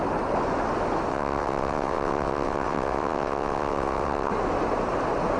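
Shallow, clear mountain stream running over a pebble bed: a steady rush of flowing water.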